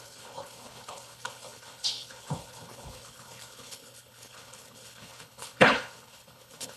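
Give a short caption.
Chicken breast simmering in broth in a covered frying pan, a low steady bubbling hiss, with a few sharp clicks scattered through it.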